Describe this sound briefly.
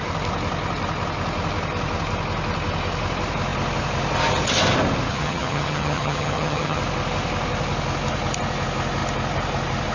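Detroit Diesel 9.0L V6 two-stroke diesel in an International bucket truck, idling steadily.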